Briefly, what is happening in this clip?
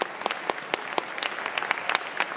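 Audience applauding.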